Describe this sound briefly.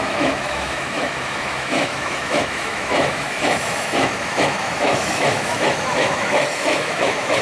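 Steam tank locomotive ČSD 433.002 starting a train: steam hissing at the cylinders.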